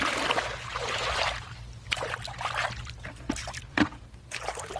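Splashing as bare feet kick and wade through shallow muddy water, loudest over the first second and a half, then smaller splashes and drips as hands grope in the water.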